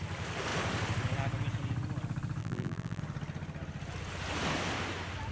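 Outrigger boat's engine idling with a steady, rapid low chugging, joined about half a second in and again near the end by a swell of rushing surf-like noise. Faint voices come through in between.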